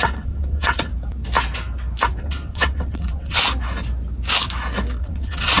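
Kitchen knife slicing chili peppers and green onion on an end-grain wooden cutting board: about eight slow, separate cuts, each a crisp knock of the blade on the wood. The last three cuts are longer and crunchier.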